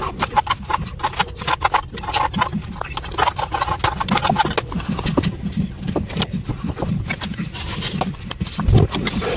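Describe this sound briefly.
Food being prepared on a kitchen counter: irregular taps, knocks and clicks of a knife and vegetables being handled.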